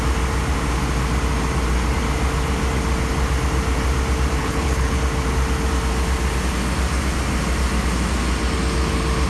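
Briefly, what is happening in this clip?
Engine-room machinery of a bulk carrier running steadily: a deep, constant rumble under a wide hiss.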